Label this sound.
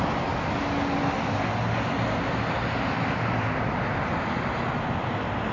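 traffic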